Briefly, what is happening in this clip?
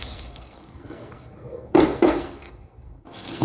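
Liquid-filled balloons bursting and splashing as they hit a hard surface. A long wet splash comes first.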